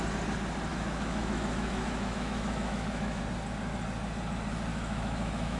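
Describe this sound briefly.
2002 Ford SVT Lightning's supercharged 5.4-litre V8 idling steadily.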